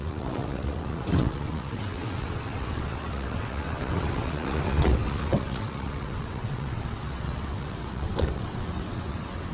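Door handles of a Chevrolet Tornado van being pulled, giving about five sharp clicks and knocks over a steady background noise. The loudest pair comes about five to five and a half seconds in.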